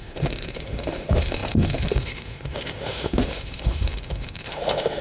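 Scattered knocks and thumps on a bass boat's carpeted front deck as two anglers shift their feet and gear while landing a fish, carried through the boat-mounted camera. The loudest is a sharp knock a little under two seconds in.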